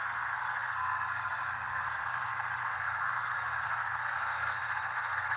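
ESU LokSound V5 sound decoder in an HO-scale Kato Amtrak F40PH playing the diesel prime mover in HEP mode, held at notch 8 as when supplying head-end power to the cars. It is a steady engine drone from the model's small onboard speaker.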